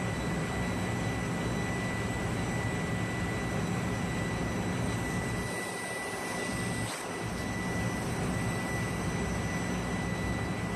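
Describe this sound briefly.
Valve-grinding machine running while a grinding tool refaces the seat of a ship's main-engine exhaust valve: a steady, loud machine noise with a low hum and a constant high whine.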